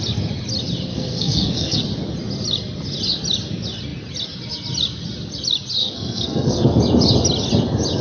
Soundscapes > Nature
Sound-of-Nature-With-Thunderstorm 1
Hear the thunder storm sound, great for making a video or as a background audio for game makers !!
thunder, rolling-thunder, weather, thunderstorm, thunder-storm, nature